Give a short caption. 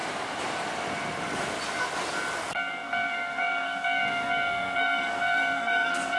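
Level-crossing warning bell ringing in a steady pulsing rhythm while Hankyu 9300-series electric trains pass, wheels clacking over the rail joints.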